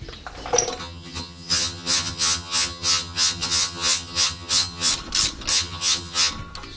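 Hand ratchet clicking steadily, about four or five clicks a second, as it runs a brake caliper bolt in. It starts about two seconds in and stops near the end.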